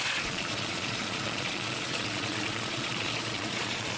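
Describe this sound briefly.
Whole fish frying in hot oil in a wok.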